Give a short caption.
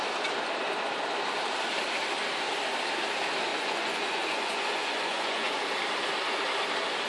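Heavy hailstorm: a dense, steady clatter of hailstones pelting down on the ground and trees.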